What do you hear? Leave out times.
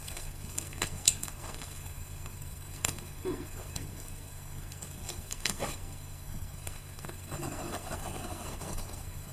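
A cardboard box being cut open along its taped seams with a small pocket knife: irregular sharp clicks and scrapes of the blade against tape and cardboard.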